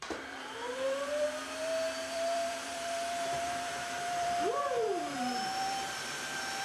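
Tineco Floor One S3 wet-dry vacuum mop starting up about a quarter second in, its motor whine rising in pitch over the first two seconds, then running steadily with a rush of suction as it picks up wet spills from a tiled floor. The whine steps up slightly about five seconds in.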